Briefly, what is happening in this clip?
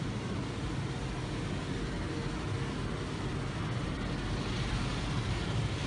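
Automatic car wash heard from inside the car's cabin: a loud, steady rumble of water spray and rotating brushes working over the windshield and body.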